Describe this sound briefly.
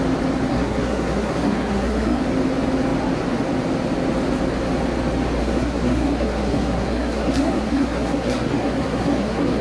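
Diesel railcar idling at the platform: a steady mechanical hum over a low rumble.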